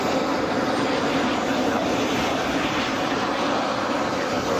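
Turbine engine of a radio-controlled model jet in flight overhead: a steady rushing jet noise that holds at a constant level.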